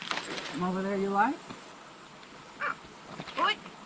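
A few footsteps crunching in dry leaf litter, then a held wordless voice sound that rises in pitch at its end, followed near the end by two short higher-pitched vocal sounds.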